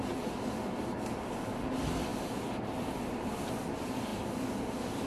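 Cloth rubbing back and forth over the top of a white cube shelf, a run of repeated wiping strokes.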